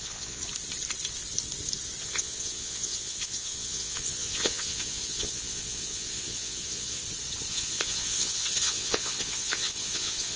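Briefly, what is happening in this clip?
Small chopped pieces frying in hot oil in a clay pot: a steady sizzle with scattered pops and crackles.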